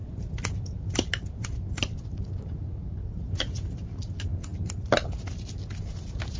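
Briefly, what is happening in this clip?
Small pruning scissors snipping flower stalks off potted marguerite daisies: irregular sharp snips, about a dozen.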